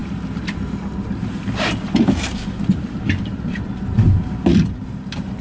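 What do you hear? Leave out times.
Outboard motor running steadily at low speed, a constant low hum.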